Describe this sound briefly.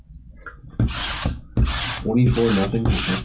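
Sticky lint roller rolled back and forth across a desk mat, a tacky rasping sound with each stroke.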